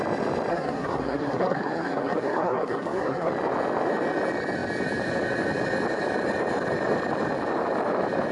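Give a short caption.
Electric skateboard motor whining under load while climbing a hill, with its wheels rolling on asphalt.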